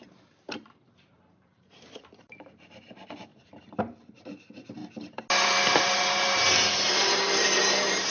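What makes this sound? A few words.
table saw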